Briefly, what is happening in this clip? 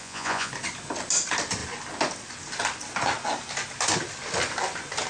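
Handling noise of bicycle parts being packed into a hard suitcase: fabric padding rustling and metal and plastic parts clicking and knocking against each other in an irregular run.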